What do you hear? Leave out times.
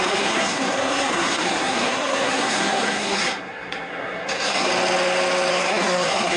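Small wood lathe running while a hand gouge cuts a spinning wooden mallet-handle blank: a steady hum under a continuous rough scraping of the cut.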